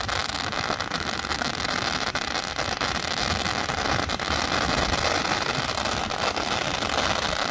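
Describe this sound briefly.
Fireworks going off in a dense, continuous barrage of crackling pops.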